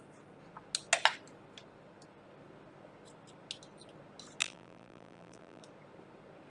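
Sharp little clicks and taps of alligator clip leads being handled and clipped onto a phone circuit board, the loudest a quick group of clicks about half a second in, then a few scattered single ticks.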